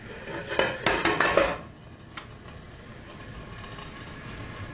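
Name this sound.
water tap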